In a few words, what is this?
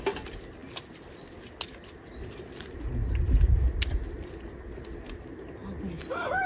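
rooster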